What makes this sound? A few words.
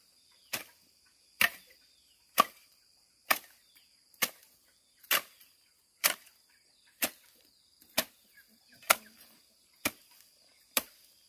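tool strikes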